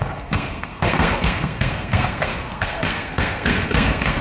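Fireworks display: a rapid run of sharp firework bangs, about three a second, over a continuous noisy hiss.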